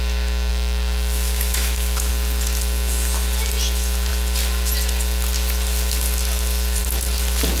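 Steady electrical mains hum in the sound system, the loudest thing throughout, with faint scattered clicks and rustles above it from about a second in.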